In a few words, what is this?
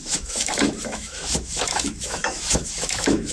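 hand tools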